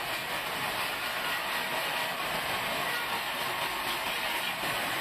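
Sawmill band saw running and cutting lengthwise through a large log as it is fed along the table: a steady, even saw noise with the hiss of the blade in the wood.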